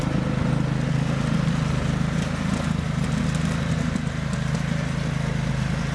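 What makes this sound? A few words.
lawn tractor engine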